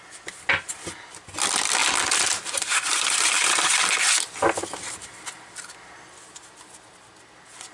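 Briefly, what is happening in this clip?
A deck of oracle cards being shuffled by hand.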